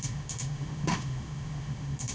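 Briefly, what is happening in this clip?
Typing and clicking on a computer keyboard: scattered light key taps in small clusters, with a few sharper clicks, over a steady low hum.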